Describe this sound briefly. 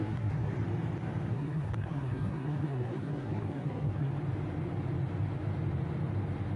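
Spray booth ventilation fans running: a steady, loud air-handling hum with a low drone and no changes.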